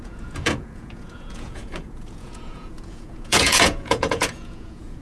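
A plastic vacuum-seal bag crinkling as pieces of cooked chicken are dropped and shaken into it. The crinkling comes as a short, loud cluster of rustles a little past halfway, with a few light clicks and taps around it.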